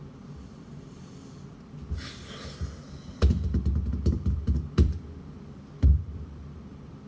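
A breathy sigh, then a quick flurry of knocks and taps of hands on a tabletop, ending with one hard thump on the desk a little after the middle. The desk-pounding is in frustration.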